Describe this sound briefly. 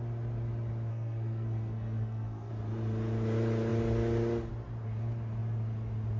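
1982 Toyota pickup's 22R four-cylinder engine running through Doug Thorley Tri-Y headers and Smithy's glass-pack mufflers, heard from inside the cab while driving.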